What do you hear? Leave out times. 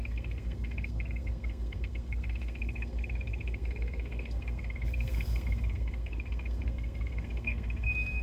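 Optoma HD28DSE DLP projector starting up over a low steady hum.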